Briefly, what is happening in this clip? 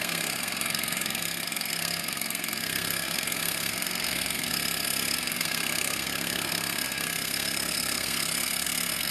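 Small petrol engine running steadily at one constant speed.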